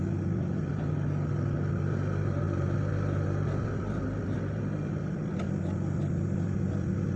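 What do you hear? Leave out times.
Hitachi mini excavator's diesel engine running steadily under work.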